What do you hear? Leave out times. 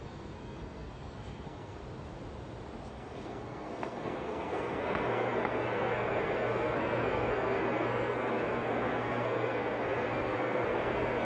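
Train noise in an underground railway station.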